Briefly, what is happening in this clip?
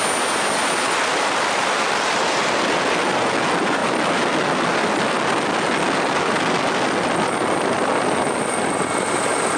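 Helicopter noise heard on board: a loud, steady rush of rotor and engine sound with a thin high whine running over it.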